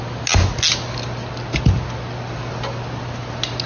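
Ratcheting wire crimper clicking as it crimps a connector onto a wire lead: two sharp clicks about half a second in, a louder snap near two seconds, then a few small ticks. A steady low hum runs underneath.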